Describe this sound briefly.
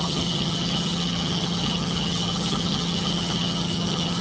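Sawmill band saw running steadily, its blade cutting lengthwise through a jackfruit log: a constant low hum with a steady high whine over it.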